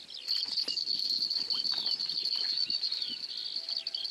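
A steady, high-pitched insect trill starts suddenly about half a second in and keeps going, loud, with birds chirping behind it.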